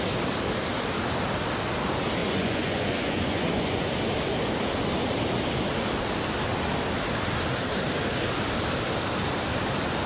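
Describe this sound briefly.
Steady rushing of a small waterfall and whitewater cascading over rocks into a river pool.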